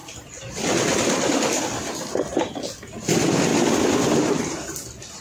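A flock of domestic pigeons cooing. There are two longer, louder stretches of sound in the middle, and a couple of sharp clicks about two seconds in.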